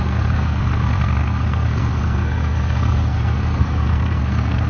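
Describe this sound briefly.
Steady low engine drone, like a tractor idling, heard with a remote-control model tractor.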